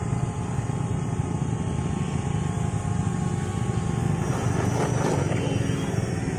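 Radio-controlled model airplane's motor and propeller running as the plane takes off from grass. It grows louder about four and a half seconds in as the plane lifts off and climbs.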